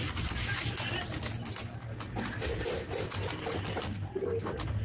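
Plastic Rubik's cube being turned rapidly by hand: a fast, irregular run of clicks, sped up by fast-forwarding.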